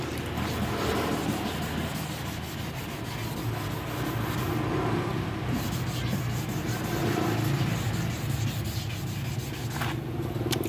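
Sandpaper on a hand sanding block rubbing back and forth over a car's painted body panel during body-repair prep, over a steady low hum.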